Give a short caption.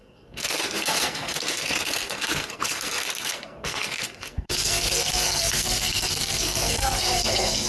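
Aluminium foil being crinkled and folded by hand into a packet, in irregular crackling bursts with brief pauses.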